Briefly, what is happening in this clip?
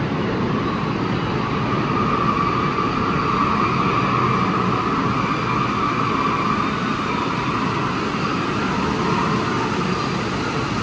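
Santiago Metro Line 1 rubber-tyred train running through a station, a steady rumble with a running whine.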